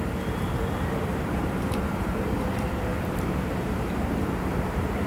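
Steady low outdoor rumble, with faint steady hums in it.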